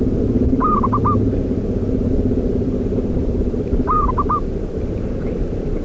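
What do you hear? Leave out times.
Zebra dove calling.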